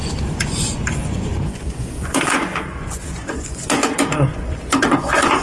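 Scattered short scrapes, clicks and rustles of hands handling a copper refrigerant pipe and its black foam insulation sleeve at an air-conditioner outdoor unit's brass service valves, most of them in the second half.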